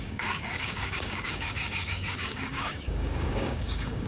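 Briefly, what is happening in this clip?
Kitchen knife being sharpened: a few separate rasping strokes of the blade.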